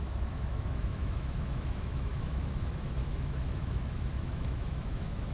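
Homemade cardboard bladeless fan running steadily: the motor-driven blower in its base pulling air in and pushing it out of the ring, a loud, even, low whir with airy hiss.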